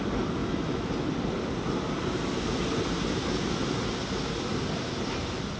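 New York City subway train moving along a station platform: a steady, low rushing noise of the train running on the rails.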